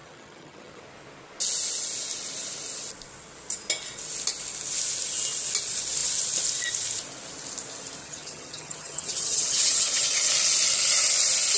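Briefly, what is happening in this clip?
Chopped onion, tomato and chilli frying in hot oil in a stainless steel pressure cooker.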